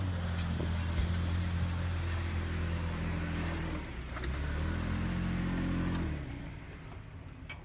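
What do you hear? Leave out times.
Toyota Tacoma pickup's engine pulling steadily under load as it climbs a rutted dirt trail.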